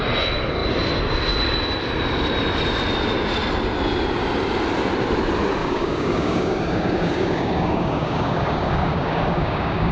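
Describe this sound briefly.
McDonnell Douglas MD-80-series airliner's twin rear-mounted jet engines on landing approach.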